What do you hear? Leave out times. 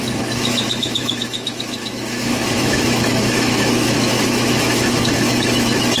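Drill press spinning a Dremel grinding stone against the top of a steel solid-lifter bucket, grinding metal off the cup to reduce valve lash. The motor hums steadily, and in stretches the stone squeals and chatters against the steel as it is pressed on.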